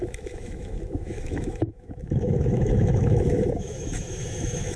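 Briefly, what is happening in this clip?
Scuba diver breathing through a regulator, heard underwater.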